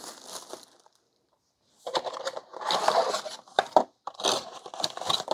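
Clear plastic shrink-wrap crinkling and tearing as it is pulled off a small cardboard product box. After a moment of dead silence about a second in, it comes back about two seconds in as a run of irregular crackles and sharp clicks.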